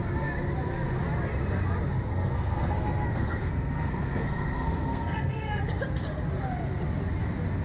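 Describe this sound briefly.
Steady low rumbling noise with indistinct voices mixed in.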